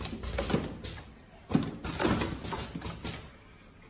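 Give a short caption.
Vertical automatic cartoning machine running.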